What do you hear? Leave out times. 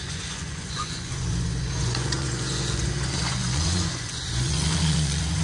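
An SUV's engine revving under load as it pushes through deep mud.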